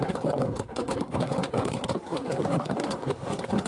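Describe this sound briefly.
Hailstones hitting a vehicle's roof and windshield, heard from inside the cab as a dense, unbroken clatter of impacts.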